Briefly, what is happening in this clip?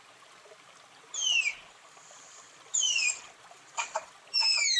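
Tapir calling.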